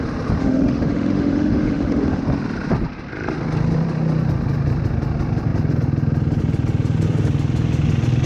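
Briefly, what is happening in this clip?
Dirt bike engine running throughout, its pitch rising and falling as the throttle is worked.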